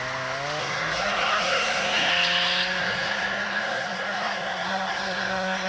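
Engine of a race-track lure winch running, its pitch rising about half a second in as it speeds up, then holding steady before cutting off abruptly near the end.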